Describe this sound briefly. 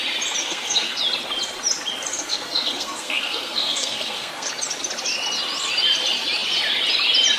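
A chorus of many songbirds chirping and trilling without pause, over a steady rush of flowing water.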